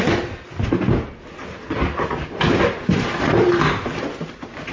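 A cardboard shipping box being opened and unpacked by hand: irregular knocks, rustling and scraping as the plastic jugs inside are taken out.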